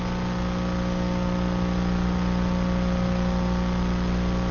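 Steady electrical mains hum with a faint hiss from the microphone's sound system, with no other sound over it.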